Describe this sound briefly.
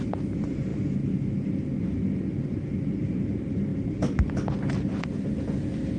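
Automatic car wash machinery running: a steady low rumble and hum from the spinning wash brushes and their motors.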